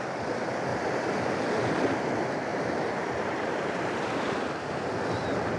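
Small Black Sea waves breaking and washing up a sandy shore, a steady wash of surf.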